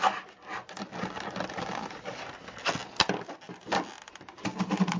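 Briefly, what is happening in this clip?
Hard plastic clamshell blister pack being pried open and handled: stiff plastic crackling and scraping, with several sharp snaps.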